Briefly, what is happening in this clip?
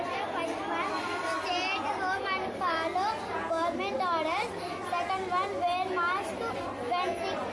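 Only speech: a young girl's voice talking, with other children's voices overlapping at times.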